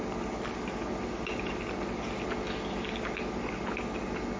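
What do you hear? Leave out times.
A person chewing a mouthful of soft beef burrito.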